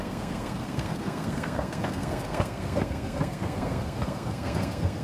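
MRT station ambience on a down escalator beside the train platform: a steady low rumble with scattered light clicks.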